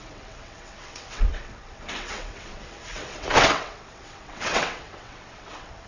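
A single low thump, then the rustle of a cotton T-shirt being pulled off over the head: three swishes about a second apart, the middle one loudest.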